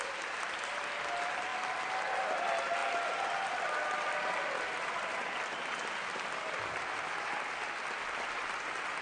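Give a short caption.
Concert audience applauding, rising at once to a full, steady applause with scattered shouts of voices.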